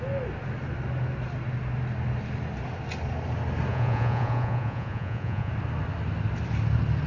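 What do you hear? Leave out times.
Steady low hum of an idling car engine.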